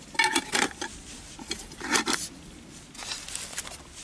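A screw lid being put onto a glass jar and turned shut: a quick cluster of sharp clicks against the rim about half a second in, then softer scrapes as the lid is turned.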